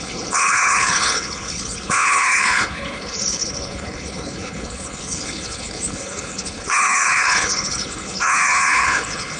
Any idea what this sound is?
Sound effects > Animals
Crow & Morning birds
A crow, very close to me and early morning birds singing. A magpie at the end, quite far. * Field recording.
early, bird, raven, echo, nature